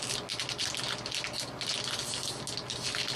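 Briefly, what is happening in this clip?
Plastic snack wrapper crinkling and crackling in quick, irregular bursts as it is squeezed and worked open by hand.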